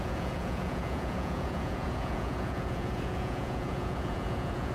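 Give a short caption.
Engine-room noise of running marine diesel machinery: a loud, steady low drone.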